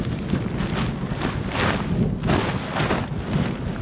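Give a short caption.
A lightweight tarp being shaken out and flung open.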